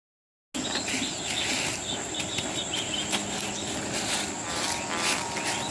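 After about a second of silence, faint outdoor field ambience with a steady high-pitched insect drone.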